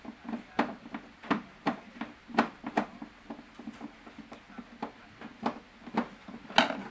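Plastic rear casing of an old Sharp CRT television being handled and worked loose with a screwdriver: irregular sharp plastic clicks and knocks, one or two a second, with a louder cluster about six and a half seconds in as the cover comes away. A steady low hum runs underneath.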